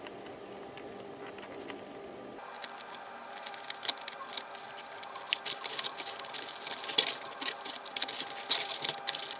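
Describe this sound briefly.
Light clicks, taps and rustling of hands handling servo leads, plugging small plastic connectors into an RC receiver and pushing wires into a foam-board fuselage, over a faint steady hum.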